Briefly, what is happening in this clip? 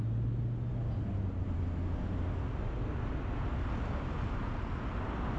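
A car driving: steady road and tyre noise with a low engine rumble underneath.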